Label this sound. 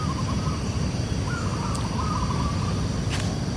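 bird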